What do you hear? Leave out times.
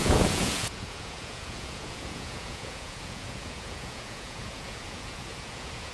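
A waterfall's falling water heard up close, a steady, even rush with no rhythm.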